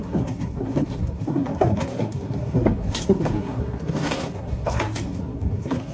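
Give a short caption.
Automatic bowling pinsetter cycling: pins clattering and the machine's sweep and deck clanking, a string of irregular knocks and rattles over a mechanical rumble.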